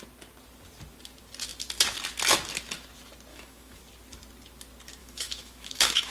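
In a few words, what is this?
card pack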